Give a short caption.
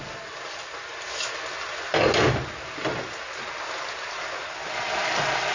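Kitchen handling sounds.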